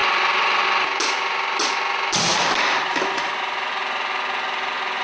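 A small 12-volt air compressor runs steadily; two sharp clicks come about a second in, then a loud bang a little later as the fuel-air charge in the homemade explosion engine's cylinder goes off hard enough to blow the cylinder off its frame, with a brief clatter after.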